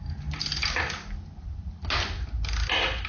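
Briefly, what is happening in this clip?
Hand socket ratchet clicking in short runs as a nut or bolt is worked.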